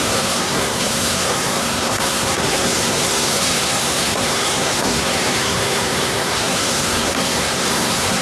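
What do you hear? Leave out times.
Chicken wings sizzling steadily in a hot non-stick frying pan while a wooden spatula stirs them.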